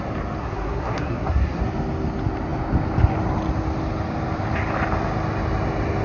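2021 Ford Bronco's engine running at low revs as it crawls up over rock, a steady low hum that grows slowly louder as the truck comes closer.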